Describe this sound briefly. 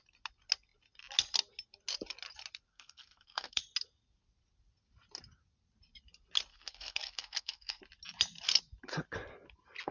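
Via ferrata climbing noises close to the microphone: irregular scraping and rustling bursts with sharp clicks, from the climber's hands, clothing and clipped gear working on rock, steel cable and ladder rungs.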